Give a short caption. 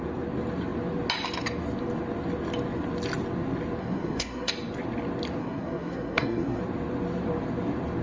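A fork clinking against a ceramic plate several times while pancakes are cut and eaten, with soft chewing sounds, over a steady background hum.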